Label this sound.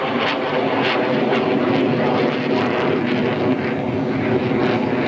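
jet engine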